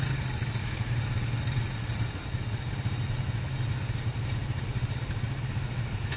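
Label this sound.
ATV engine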